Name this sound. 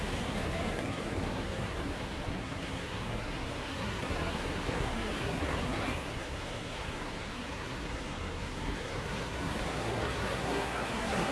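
ocean surf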